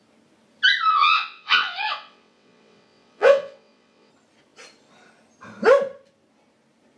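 Siberian husky puppy vocalising: two high, wavering yowls about half a second in, then two short, sharp barks a couple of seconds apart.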